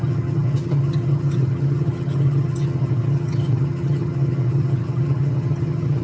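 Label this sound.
rooster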